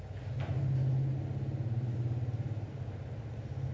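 Low steady mechanical rumble, swelling briefly about a second in.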